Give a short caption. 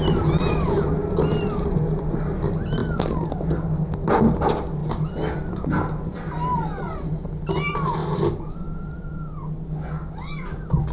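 Young kittens meowing over and over: many short, high-pitched mews that rise and fall, coming in quick runs. Scattered sharp clicks and knocks come in between.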